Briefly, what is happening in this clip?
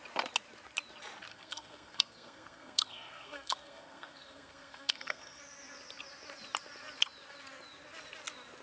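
Insects buzzing steadily in the forest.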